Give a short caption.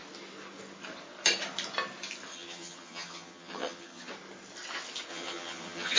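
Eating with the hands from ceramic plates: fingers mixing rice and curry, with scattered small clicks and taps against the plates.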